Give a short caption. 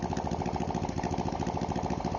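Home-built two-cylinder engine converted from a single-cylinder Honda motorcycle engine, running on its stand with twin carburettors and no exhaust pipe fitted.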